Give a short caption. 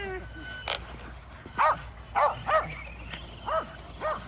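Kerry Blue Terrier barking.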